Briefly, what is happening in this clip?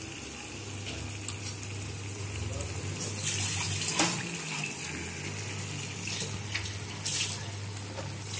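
Thick paneer curry simmering in a frying pan over a gas burner: a soft bubbling hiss with scattered pops and clicks.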